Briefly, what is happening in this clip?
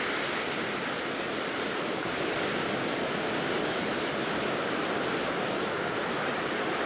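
Ocean surf breaking and washing on a beach: a steady rush of noise that swells and eases slightly.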